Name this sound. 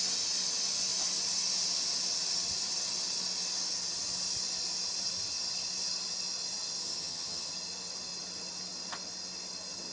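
train air brake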